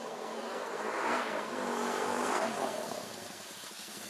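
A loud motorcycle engine passing close by, getting louder to a peak about two and a half seconds in and then fading as its pitch drops.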